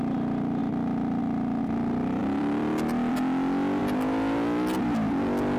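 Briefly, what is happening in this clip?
Motorcycle engine heard from onboard, its revs rising and falling again and again through the bends, with several quick drops in pitch as the throttle closes and gears change.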